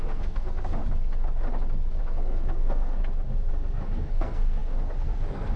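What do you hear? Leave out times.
Cabin sound of a Maruti Suzuki Ignis reversing slowly over a wet, rough road in the rain: a loud, steady low rumble from the car and its tyres, with scattered ticks and knocks over it.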